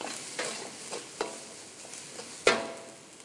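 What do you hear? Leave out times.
Metal ladle scraping and clanking against a black kadai as onions and tomatoes are stirred and sizzle in hot oil.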